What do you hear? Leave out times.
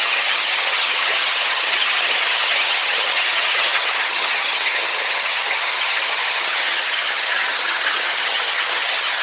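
Steady hiss of running water.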